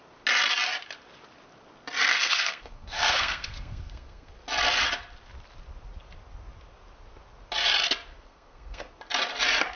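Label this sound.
shovel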